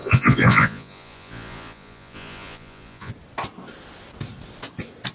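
Computer keyboard typing: a quick run of key clicks in about the first second, then a few scattered single keystrokes.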